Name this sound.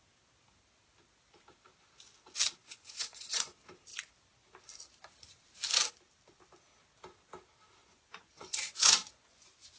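masking tape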